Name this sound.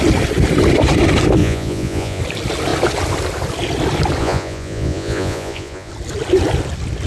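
wind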